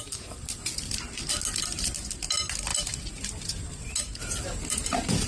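Mentos mints being unwrapped from their paper rolls and dropped into a glass bowl: irregular sharp clicks and clinks of mints striking glass and each other, with paper wrappers rustling. A brief low voice sound near the end.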